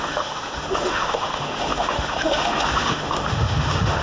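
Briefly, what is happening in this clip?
Shallow stream water running over sand and sloshing around bare feet as people wade through it.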